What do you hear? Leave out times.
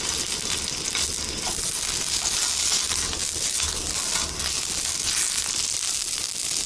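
Beef fat sizzling and crackling as it melts in a hot frying pan.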